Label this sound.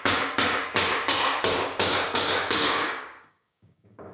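fastening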